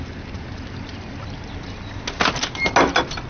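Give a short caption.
Metal mail-slot flap in a wooden front door clacking as an envelope is shoved through.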